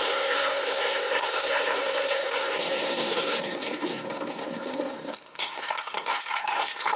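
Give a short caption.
Kitchen tap running and splashing into a stainless steel bowl as yellow split peas are rinsed by hand.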